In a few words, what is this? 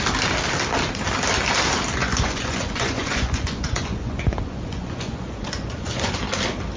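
plastic bag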